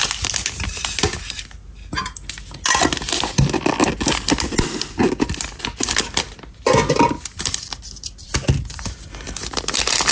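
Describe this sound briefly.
Crinkling of a foil trading-card booster pack as it is handled.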